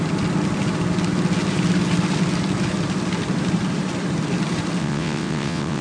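Steady engine hum and tyre hiss of a car driving on a wet road, heard from inside the cabin, with light ticking of rain on the windscreen.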